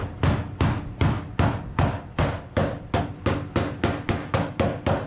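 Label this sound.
mallet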